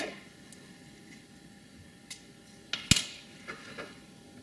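Handling noise on a workbench as a flux syringe is picked up and brought to a circuit board: a brief rustle, then a few light clicks and knocks, the loudest a sharp click a little after three seconds in.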